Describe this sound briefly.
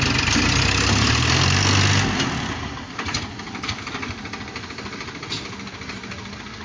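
Diesel tractor engine pulling hard under load as the tractor hauls a loaded soil trailer up a muddy slope.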